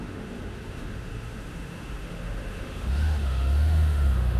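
Street traffic, with a motor vehicle's engine rumbling loudly close by from about three seconds in.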